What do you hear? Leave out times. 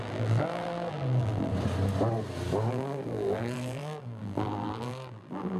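Rally car engines at full throttle, the pitch climbing and dropping again and again as the cars are driven up and down through the gears past the roadside.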